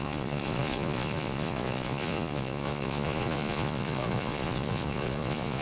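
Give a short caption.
A 1918 Fowler BB1 steam ploughing engine close by.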